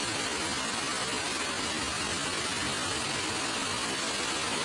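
Heavy rain pouring down on a street, a steady, dense hiss.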